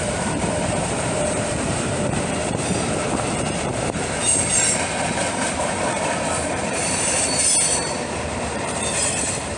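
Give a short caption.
Freight cars of a mixed freight train rolling past with a steady rumble of wheels on rail.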